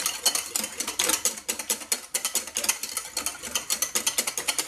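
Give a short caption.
Wire whisk beating a runny egg-and-yogurt batter in a glass bowl.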